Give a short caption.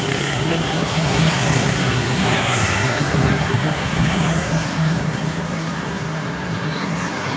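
Road traffic: a steady engine hum close by, with vehicles passing and swelling up several times.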